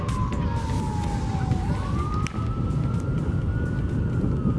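Emergency vehicle siren wailing over a steady low rumble. The single tone falls slowly, sweeps back up about two seconds in, and starts falling again near the end.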